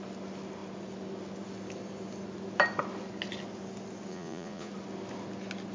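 Two quick clinks of kitchenware, about three seconds in, with a few fainter ticks after, over a steady low hum.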